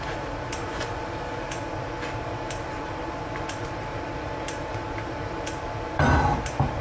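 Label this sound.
frying pan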